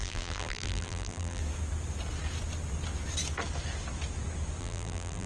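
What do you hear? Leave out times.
A few sharp clicks and knocks as a landing net and its pole are drawn in and handled.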